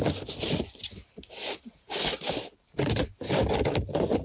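Plastic screw-in door of a compost tumbler scraping and grating against its threaded opening in a run of irregular strokes as it is forced to turn shut; the door is awkward to screw closed.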